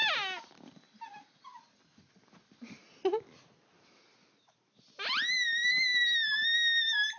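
Squeeze toy, a flamingo, giving long, wavering squeals twice: the first ends about half a second in with a pitch that drops away, and the second starts with a rising squeal halfway through and holds for about two seconds. A sharp knock comes in between, near three and a half seconds in.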